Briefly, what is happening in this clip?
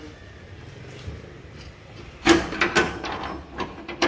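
A sheet-metal door clanking and rattling as it is unlocked and pushed open.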